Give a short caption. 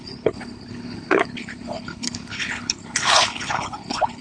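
Water splashing and dripping in irregular bursts as hands scoop lake water at the shoreline and let it run off, with a few sharp clicks among the splashes.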